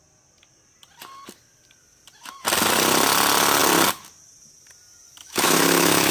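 Cordless impact driver running a screw into wood: two bursts of rapid, loud hammering, each about a second and a half long. The noise comes from its conventional hammer-type impact mechanism, which the owner calls characteristic of this tool, unlike the quiet oil-pulse drivers.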